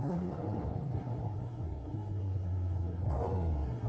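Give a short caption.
Porsche Macan V6 free-revving through an EVOX Valvetronic aftermarket exhaust with its valves open.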